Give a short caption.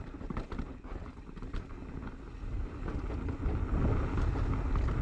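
Wind buffeting the camera microphone on a mountain bike descending a dirt trail, with tyre noise on the dirt and scattered small clicks and rattles.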